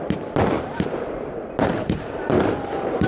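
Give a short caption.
Ground-fired fireworks batteries going off.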